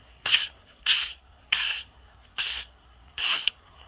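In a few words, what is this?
brush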